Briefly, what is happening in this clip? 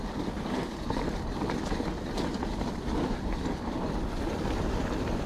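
Wind buffeting a handlebar-mounted action camera's microphone over the steady rumble of mountain-bike tyres rolling on a damp dirt trail, with a few light clicks and rattles from the bike.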